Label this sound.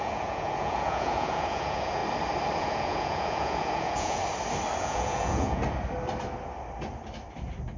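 train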